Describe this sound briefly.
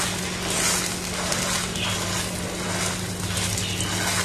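Masala paratha batter frying in butter in a nonstick pan: a steady sizzle with many small crackling pops.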